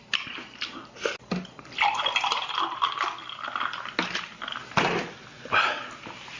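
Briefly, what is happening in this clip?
Close-up eating sounds of kimchi noodle soup: slurping noodles and broth, chewing, and wooden chopsticks clicking against a bowl, with several louder slurps.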